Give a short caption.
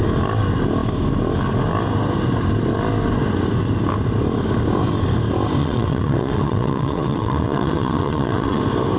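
A field of small four-stroke single-cylinder pit bike engines running hard at the starting line.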